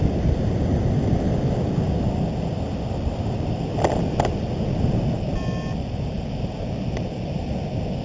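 Wind rushing over the camera microphone from the airflow of paraglider flight, a steady low rush that eases slightly. Two short clicks come about halfway through, and a brief beep just after.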